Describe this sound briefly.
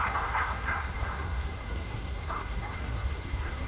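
Wild turkey gobbling.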